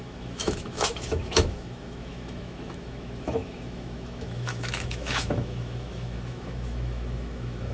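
Kitchen knife working filefish on a cutting board: several short knocks and scrapes of the blade against the board and fish, over a steady low hum.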